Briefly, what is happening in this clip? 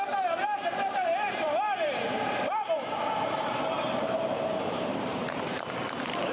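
Football match commentator talking continuously in a raised, excited voice, calling the play.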